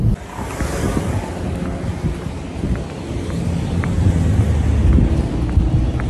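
Wind buffeting a phone microphone during walking, a steady low rumble, with faint footsteps on concrete about once a second later on. It follows a moment of car-cabin road noise that cuts off abruptly just into it.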